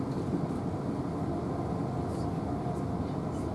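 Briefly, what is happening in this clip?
Siemens Desiro electric multiple unit heard from inside a passenger coach: a steady running rumble with irregular short knocks, and a faint thin tone coming and going.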